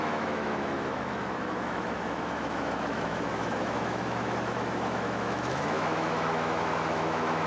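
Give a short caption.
Airboat's engine and big air propeller running loud at speed, the pitch dropping and climbing several times as the throttle is eased and opened again.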